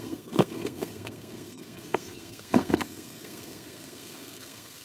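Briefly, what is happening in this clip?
Water poured over red-hot iron ore rocks, hissing and sizzling as it flashes to steam, with sharp pops.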